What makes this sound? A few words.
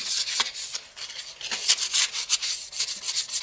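nail file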